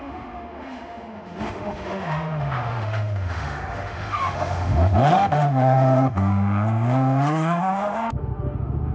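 Rally car's engine falling in pitch as it comes down through the gears braking into a junction, with a sharp rev blip around the turn, then rising again as it accelerates away. The sound cuts off abruptly near the end.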